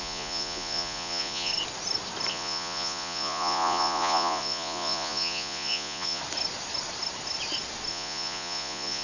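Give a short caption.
Steady high-pitched insect buzz from crickets.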